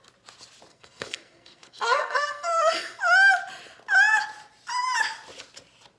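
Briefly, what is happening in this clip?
A woman's voice acting out an elephant's building sneeze.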